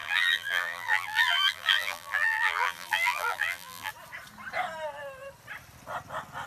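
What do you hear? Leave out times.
Several dogs yelping and barking in rapid, overlapping bursts as they scuffle.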